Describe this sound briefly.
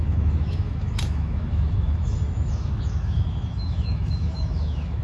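Outdoor ambience.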